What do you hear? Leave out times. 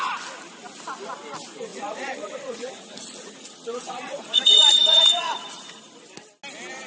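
Players' shouts and calls on an outdoor football pitch.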